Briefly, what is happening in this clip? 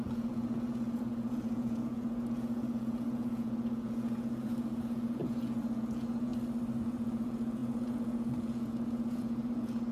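A steady low electrical hum from a kitchen appliance, unchanging throughout. A few faint soft scrapes and taps of a silicone spatula against the non-stick skillet sit on top of it.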